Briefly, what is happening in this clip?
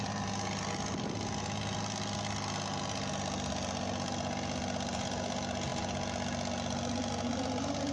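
SAME Laser 110 tractor's diesel engine running steadily under heavy load while pulling the sled down the tractor-pull track, its engine note holding constant throughout; it belches black smoke from over-fuelling.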